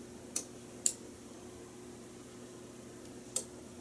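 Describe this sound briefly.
Sharp switching clicks from a home-built sequencer driving a vintage Otis elevator floor indicator as it steps its lamps from floor to floor.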